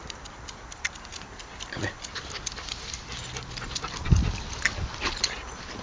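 Dogs scuffling close by, their claws clicking irregularly on a concrete path, with one loud dull knock about four seconds in.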